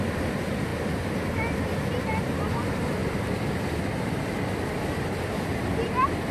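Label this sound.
river rapids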